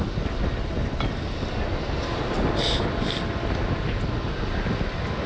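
Wind buffeting the microphone: a steady low rumble, with two short high-pitched blips about three seconds in.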